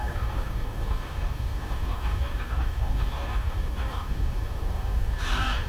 Richard Jungweg, Rotsterhaule, Nederland - geese and frogs in Easterskar
Easterskar is a protected nature area goverened by it Fryske Gea